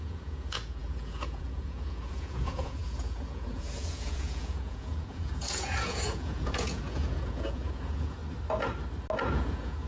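Gloved hands handling a diecast model car on its plastic plinth and a clear acrylic display case. Cloth rustles and rubs, with scattered light clicks and knocks, the sharpest knock near the end.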